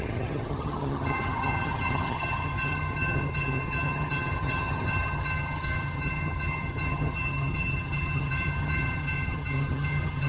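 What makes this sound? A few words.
crossing bell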